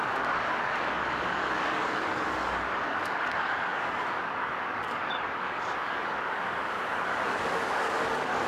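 Steady road traffic noise from a multi-lane highway, an even rush of passing cars. A faint steady tone joins it about seven and a half seconds in, as an approaching train nears.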